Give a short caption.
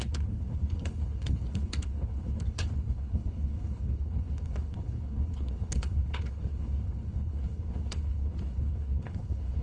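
Wood fire crackling.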